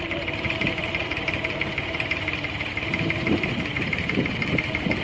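A boat's engine running steadily: a constant hum with a fast, even knocking rhythm.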